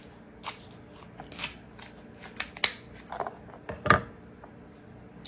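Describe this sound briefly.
Kitchen scissors snipping and cracking through cooked king crab shell: irregular sharp snaps and crackles, some louder than others, over a faint steady hum.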